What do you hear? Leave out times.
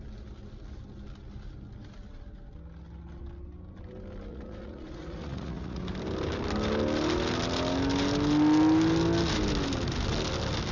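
BMW E46 M3's naturally aspirated straight-six, heard from inside the cabin, accelerating hard.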